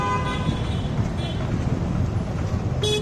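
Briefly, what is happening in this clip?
Busy street traffic: engines of auto-rickshaws, scooters and cars running in slow, congested traffic. Vehicle horns honk again and again over it, some single toots and some quick runs of beeps, with several horns overlapping at times.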